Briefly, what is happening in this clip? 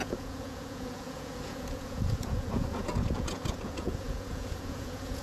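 Honeybees buzzing at an open hive, a steady hum, with many newly hatched drones among them. Occasional low bumps and a few sharp clicks sound over the buzzing.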